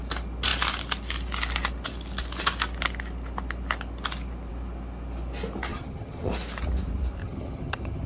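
Plastic packaging (small zip bags and a clear case of nail parts) crinkling as it is handled, in bouts heaviest in the first half, then a few more about five seconds in, over a steady low hum.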